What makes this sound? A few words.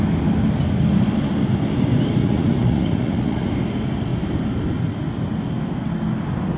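outdoor ambience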